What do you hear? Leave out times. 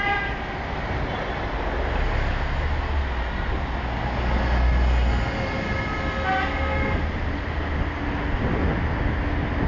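Busy city-street traffic heard from a moving bicycle, with steady wind and road rumble on the microphone.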